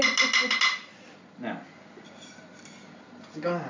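Laughter for about the first second, then faint clinks and scrapes of a knife on a plate as pudding is served.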